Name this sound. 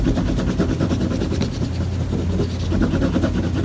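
colored pencil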